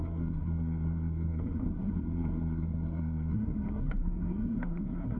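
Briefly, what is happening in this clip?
Side-by-side UTV's engine running steadily on an off-road trail, its note shifting a few times as the throttle changes, with occasional sharp knocks.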